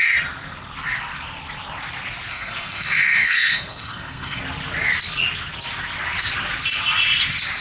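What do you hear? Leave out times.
Outdoor chorus of bird calls.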